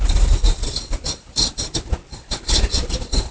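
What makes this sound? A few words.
pill bottle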